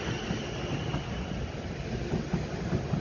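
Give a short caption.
A train running through a station: steady rail rumble with scattered clicks of wheels over rail joints.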